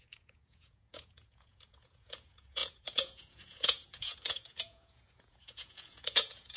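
Sharp metal clicks and clinks, a few leaving a short ringing note, as a tool works a snap ring loose inside a ZF 8HP55 automatic transmission. The clicks are sparse and faint at first and grow louder and more frequent about two and a half seconds in.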